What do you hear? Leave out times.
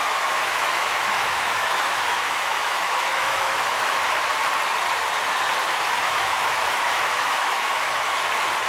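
Audience applauding steadily after an award winner is announced.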